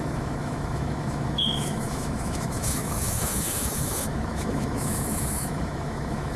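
Grey yarn pulled through crocheted stitches with a sewing needle: two soft hissing pulls, one about two and a half seconds in lasting over a second and a shorter one about four and a half seconds in. A brief high squeak comes just before, a little under one and a half seconds in.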